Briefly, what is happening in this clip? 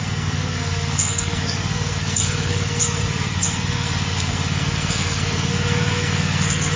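Steady low machine hum, like an idling engine, runs throughout.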